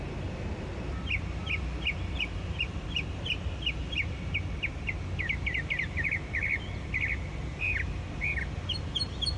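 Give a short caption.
Small birds chirping almost without pause in quick runs of short notes.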